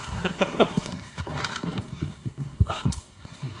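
Plastic water bottle handled close to a table microphone: a scatter of light clicks, crackles and knocks as it is opened and lifted to drink.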